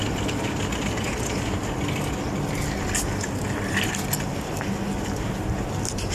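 Steady outdoor street background noise, a low rumble with faint traffic in it, broken by a few light clicks.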